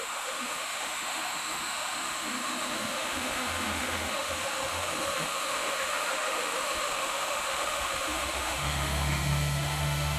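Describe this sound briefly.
Maruti Eeco's freshly fitted 1.2-litre four-cylinder petrol engine running at idle, a steady hum under a hiss.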